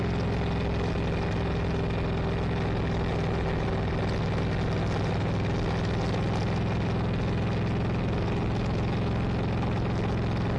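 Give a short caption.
Car engine running steadily while driving, over constant road noise.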